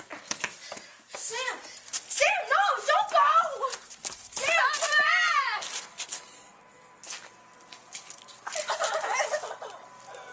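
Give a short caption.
Young people's voices, words indistinct, in several short stretches.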